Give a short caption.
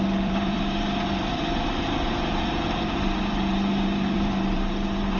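Hobby stock race car's engine heard from inside its cabin, running at a steady low cruise, its pitch stepping up and down a little several times with the throttle, over a constant rumble of road and wind noise.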